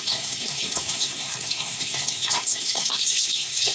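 Water running and splashing in a bathtub, with many small irregular splashes and drips.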